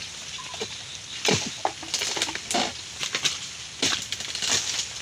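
Oil palm harvesting chisel (dodos) on a long pole being jabbed into the base of a palm frond to cut it away: four sharp chopping strikes about a second apart, the first the loudest.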